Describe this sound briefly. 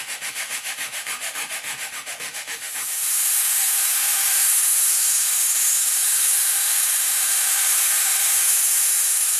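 Sandpaper rubbed by hand over the wooden parts of an old manual coffee grinder in quick, even back-and-forth strokes.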